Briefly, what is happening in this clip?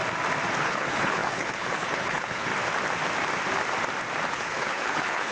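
Large opera-house audience applauding steadily during the curtain call, a dense, continuous clapping.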